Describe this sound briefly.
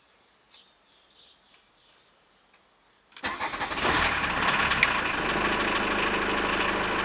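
1983 VW Golf Mk1 1.6-litre diesel engine cold-starting, heard from inside the cabin.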